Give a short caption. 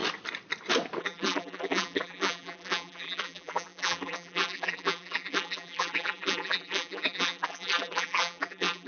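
Close-miked chewing and crunching as a person eats spicy chicken neck meat and knee cartilage with napa kimchi.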